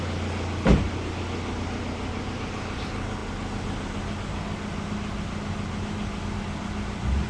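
Audi A6 2.0 TDI diesel engine idling with a steady low hum. A single sharp knock about a second in.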